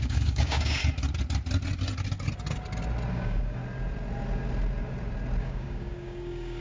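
A Ford Capri's engine revving unevenly, with many sharp cracks and clatters for about three and a half seconds. It then gives way to the steadier, lower hum of a farm loader's engine heard from its cab.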